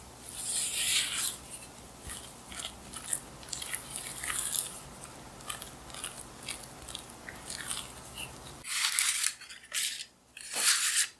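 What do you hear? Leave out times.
Silicone spatula folding thick, wet muffin batter in a glass bowl.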